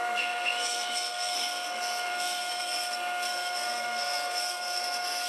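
Band saw running and cutting through a laminated multi-layer board fed on a sled: a steady whine with an even hiss of sawing.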